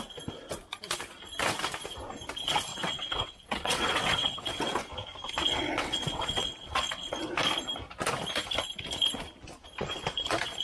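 Footsteps crunching through dry bamboo leaf litter, with irregular cracks and knocks of dead bamboo canes being stepped on and pushed aside.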